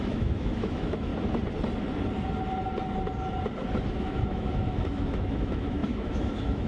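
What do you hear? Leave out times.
Steam-hauled passenger train running, heard from a carriage window: a steady rumble with the clickety-clack of the coach wheels over the rail joints.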